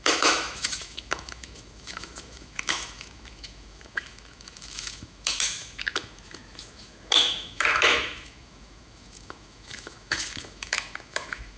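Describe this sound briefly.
Small plastic containers clicking open and shut, and beads and glitter being shaken out of them into a glass dish of slime: a string of separate sharp clicks and short rattles.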